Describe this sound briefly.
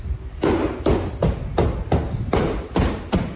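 Third-gen Toyota Tacoma roof rack rail being smacked by hand to seat its locating nubs into the roof holes.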